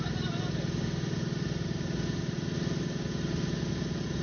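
Auto rickshaw's engine running steadily on the move, with a fast even pulsing, heard from inside the rickshaw over road noise.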